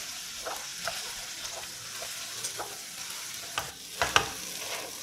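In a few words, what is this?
frying pan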